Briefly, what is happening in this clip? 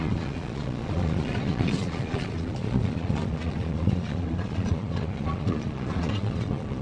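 A long-handled metal rake scraping across the barge deck and rock and iron ore clattering as it is dragged and pushed off, with many small clicks over a steady low rumble.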